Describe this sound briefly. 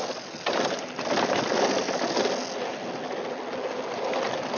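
2013 Norco Truax mountain bike riding fast down a dirt jump trail: tyres rolling and rattling over the ground, with several sharp knocks from impacts.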